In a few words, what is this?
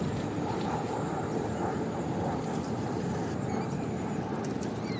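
cat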